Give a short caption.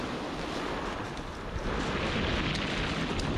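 Sea waves breaking and washing up a pebble beach, with wind buffeting the microphone.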